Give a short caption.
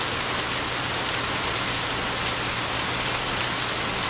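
Steady rain falling in an even hiss, with scattered individual drops ticking close by.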